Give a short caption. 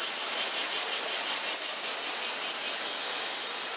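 Cicadas in summer chorus.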